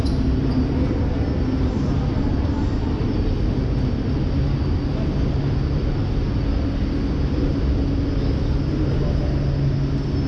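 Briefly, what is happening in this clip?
Steady, loud low rumble of an underground metro station's background noise.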